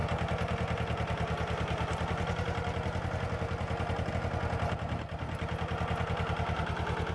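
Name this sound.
tractor engine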